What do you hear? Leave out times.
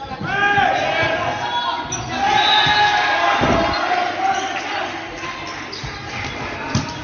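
Indoor volleyball play.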